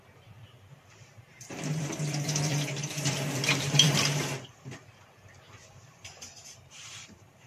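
Water running from a tap into a sink for about three seconds, starting about one and a half seconds in and then shut off, with a low steady hum under the rush of water.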